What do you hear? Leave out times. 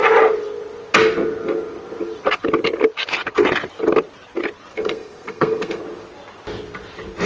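Handling noise from 3D-printed plastic parts being fitted together and slid into place.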